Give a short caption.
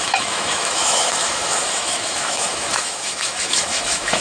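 Wood campfire crackling, with a steady hiss and a scatter of sharp pops.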